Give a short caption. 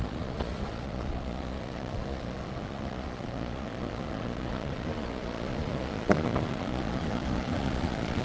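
Steady outdoor rushing noise.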